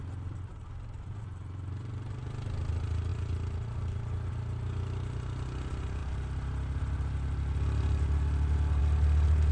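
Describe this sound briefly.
Honda Super Cub C125's air-cooled single-cylinder four-stroke engine and exhaust while riding.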